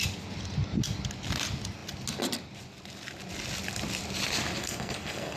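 Bubble wrap and plastic packaging being handled and pulled off a box by hand: crinkling, with scattered sharp crackles.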